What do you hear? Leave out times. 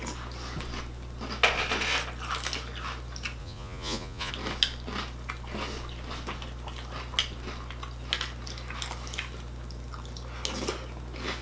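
Chewing and crunching a mouthful of Cookie Crisp cereal, with irregular sharp crunches one after another and a metal spoon clicking in a plastic bowl now and then. A steady low hum runs underneath.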